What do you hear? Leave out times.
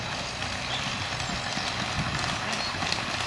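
Footsteps of marathon runners, many running shoes slapping the road in a quick uneven patter, with voices in the background.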